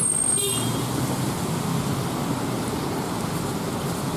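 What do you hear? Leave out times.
Steady road traffic of cars and motorcycles driving past.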